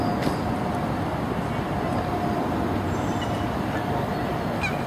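Steady outdoor background rumble with a faint, constant hum running through it, and a few faint, short high chirps about five seconds in.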